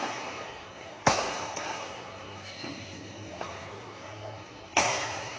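Badminton rackets striking the shuttlecock in a rally: two sharp hits, about a second in and near the end, each ringing on in the hall's echo.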